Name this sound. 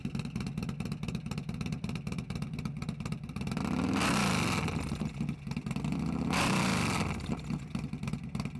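motorcycle engine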